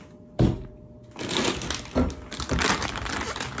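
A sharp thump, then plastic packaging crinkling and rustling unevenly as it is handled.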